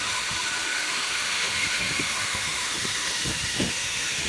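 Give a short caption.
Andrew Barclay saddle-tank steam locomotive No. 2261, built 1949, moving slowly past.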